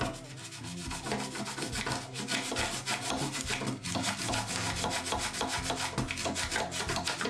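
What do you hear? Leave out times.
Vigorous scrubbing: rapid back-and-forth rubbing strokes against a hard surface.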